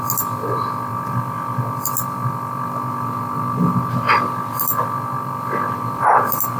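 Computer mouse button clicking about four times, each a quick double click, over a steady electrical hum. About six seconds in there is a brief voice-like sound, the loudest thing in the stretch.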